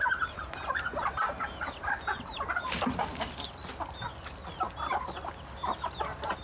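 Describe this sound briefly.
Hens clucking as they feed, with many small clicks and rustles of pecking among the greens.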